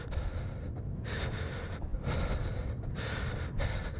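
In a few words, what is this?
breathing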